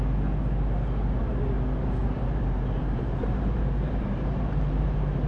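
Steady low hum of an idling train engine, with faint background chatter.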